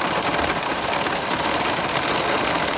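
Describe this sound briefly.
Heavy rain pelting the windscreen and body of a camper van, heard from inside: a loud, dense patter of drops.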